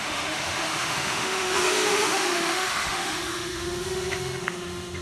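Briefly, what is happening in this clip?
Hovership 250mm racing quadcopter's four motors and propellers buzzing in flight.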